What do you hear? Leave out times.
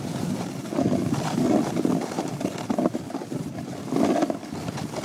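Wind rushing over the microphone and the hiss and scrape of sliding down a packed, groomed snow run.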